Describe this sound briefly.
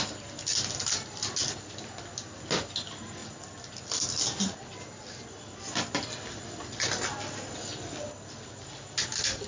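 Irregular crisp cracks and clicks of hollow fried puchka (pani puri) shells being broken open and handled, with light taps against plates and plastic bowls, over a steady low hum.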